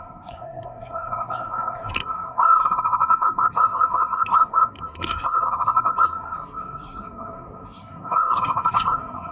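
Zebra doves (perkutut) cooing: three quick runs of rapid staccato notes, the first and longest about ten notes over two seconds, over fainter calls from other doves. Short high chirps of small birds and a couple of sharp clicks come in between.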